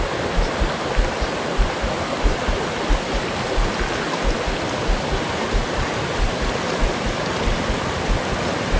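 Steady rushing of a flowing creek, with soft low thumps about two or three times a second.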